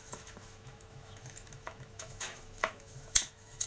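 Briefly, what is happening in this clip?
Small kitchen knife cutting and coring an apple by hand: scattered short clicks and crisp snicks as the blade goes through the fruit.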